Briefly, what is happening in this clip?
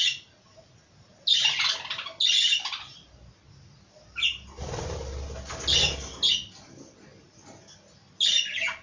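Caged budgerigars chirping: a steady run of short, sharp high chirps, often in quick pairs or threes.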